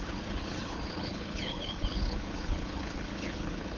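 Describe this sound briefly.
Birds calling around a river pool.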